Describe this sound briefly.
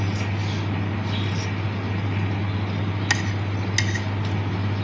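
Steady low mechanical hum.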